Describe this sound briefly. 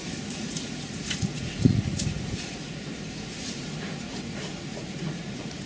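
Cha-om and egg omelette frying in oil in a steel wok, sizzling and crackling.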